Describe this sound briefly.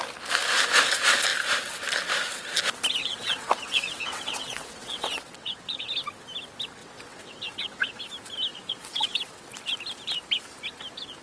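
Young chickens peeping and clucking while they peck at feed from a log trough, a stream of short high chirps.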